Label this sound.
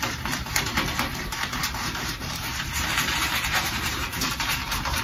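shaving brush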